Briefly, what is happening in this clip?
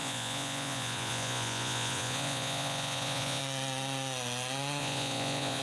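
Two-stroke Stihl chainsaw cutting through beech logs, its engine running hard under load.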